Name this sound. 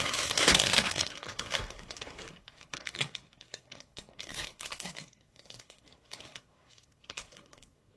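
snack bag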